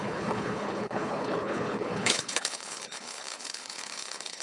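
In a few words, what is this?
MIG welder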